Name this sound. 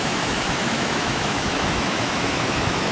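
waterfall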